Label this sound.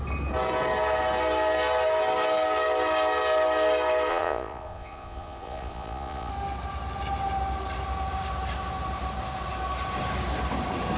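freight train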